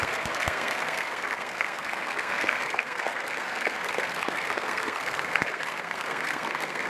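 A packed hall audience applauding steadily.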